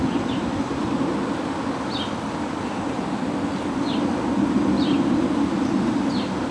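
Outdoor ambience: a steady low hum, over which a bird gives short, high, falling chirps every second or two.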